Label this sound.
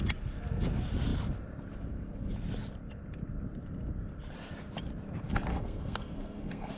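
wind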